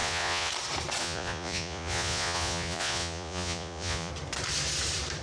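Padded bubble mailer crinkling and rustling as its contents are pulled out by hand, with many irregular sharp crackles.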